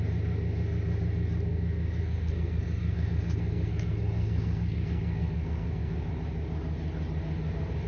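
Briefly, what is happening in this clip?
Diesel locomotive engine idling: a steady low rumble with a fast, even pulsing beat.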